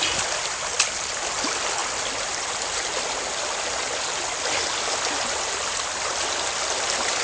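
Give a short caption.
Water trickling and splashing as a bowl of grubs is rinsed in a shallow stream, water pouring out over the bowl's rim.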